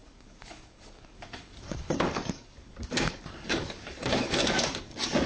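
Hand tools and metal parts being handled and rummaged through on a workbench: a run of clattering, scraping bursts beginning about one and a half seconds in.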